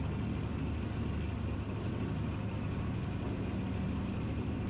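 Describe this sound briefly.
Hydra-Terra amphibious tour vehicle's engine running steadily as it moves through the water, a low drone mixed with the wash of its wake churning along the hull.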